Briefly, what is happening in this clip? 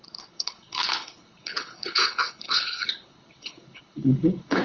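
Close-up eating sounds of snow crab: wet chewing and lip smacks with scattered sharp clicks.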